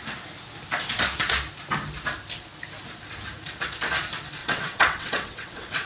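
A dog pawing and scratching at the bottom of a wooden door, in irregular bouts of scraping and light knocks.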